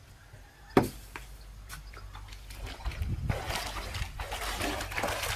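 A single sharp knock about half a second in, then muddy shallow water sloshing and splashing as hands work in the mud at the foot of a wooden post, growing louder about three and a half seconds in.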